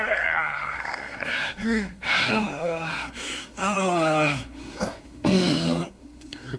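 Two men grunting and groaning with strain as one is held in a chokehold on the floor: a string of drawn-out groans about a second apart, several sliding down in pitch.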